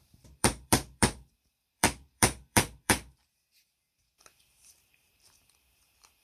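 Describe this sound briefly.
Metal parts of an old electric motor being handled and fitted together by hand: scattered clicks and knocks.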